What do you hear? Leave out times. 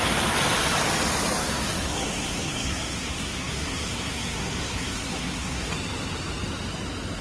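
A vehicle passing slowly on a wet, snowy street.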